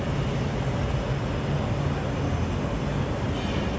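Steady low rumble of vehicle engines, with a low hum running under it.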